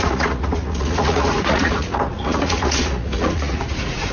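Irregular scraping, rustling and light knocking of 6-gauge electrical wires being pulled by hand through conduit into the battery unit's wiring compartment.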